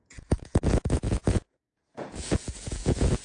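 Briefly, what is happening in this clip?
MIG welder stitch-welding a sheet-steel patch into the old fuel filler hole of a 1967 Chevy C10 cab.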